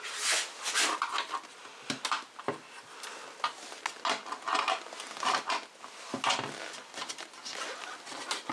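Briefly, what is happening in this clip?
Metal parts of an antique sandwich toaster clicking and clanking as they are unscrewed and handled.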